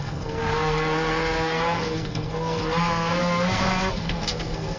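Peugeot 309 rally car's engine running hard at high revs under load, heard from inside the cabin, its pitch holding and wavering as the car is driven through the bends.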